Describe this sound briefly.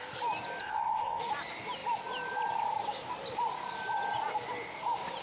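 Natural bush soundscape.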